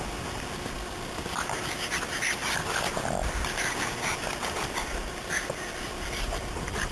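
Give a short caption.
A French bulldog and a larger dog play-fighting: scattered short, irregular dog noises and scuffles over a steady low hiss.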